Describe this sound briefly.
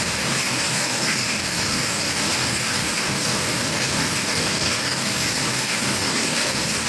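Heavy monsoon downpour: a steady, dense hiss of rain, with water pouring off the roof edge onto flooded ground.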